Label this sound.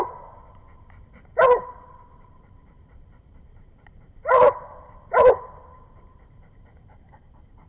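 dog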